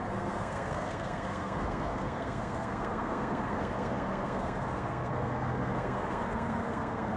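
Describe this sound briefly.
Steady low rumble of wind and water on open water, with a faint engine hum coming and going underneath.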